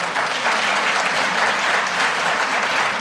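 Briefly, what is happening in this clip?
Audience applauding steadily, the clapping starting at once and holding at an even level throughout.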